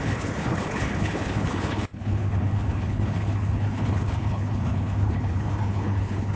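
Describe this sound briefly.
Tractor engines and PTO-driven machinery running steadily.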